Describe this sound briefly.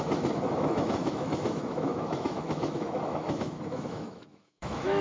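Train horn sounding over the rumble and clickety-clack of a passing train, in spliced clips.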